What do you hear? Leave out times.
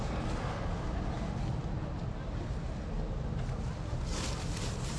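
Steady low rumbling outdoor background noise.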